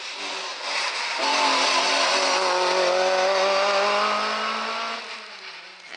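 Small hatchback rally car's engine at high revs, growing loud about one and a half seconds in as it comes past, its note sinking slowly, then fading as it drives away.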